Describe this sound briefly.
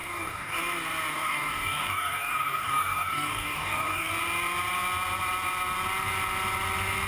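100cc two-stroke go-kart engine heard from onboard at racing revs, its pitch falling as the kart slows for corners and climbing again as it accelerates out, several times over.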